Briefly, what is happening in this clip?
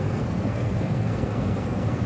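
Steady road and tyre noise with engine hum inside a car travelling at highway speed.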